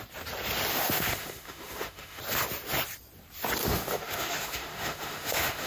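Nylon fabric rustling and scuffing as hands pack and rummage inside a medium ALICE backpack, with a longer rustle about a second in, a soft thump near the middle and a brief click near the end.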